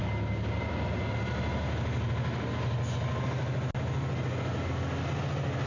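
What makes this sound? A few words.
diesel locomotive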